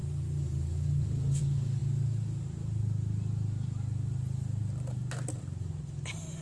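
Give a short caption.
Steady low rumble of a nearby motor vehicle's engine.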